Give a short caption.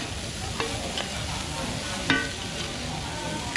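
Mussels and bean sprouts sizzling in oil on a wide, flat steel pan, with metal spatulas scraping and clacking against the pan many times as the food is stirred and turned.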